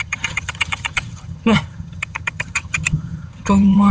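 Fingers scraping and raking through dry, stony soil: a quick run of small clicks and crunches of grit and pebbles, dying away about three seconds in.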